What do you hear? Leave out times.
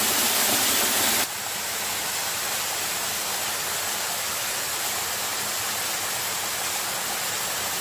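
Steady rushing of running water, like a stream, whose loudness and tone jump abruptly several times.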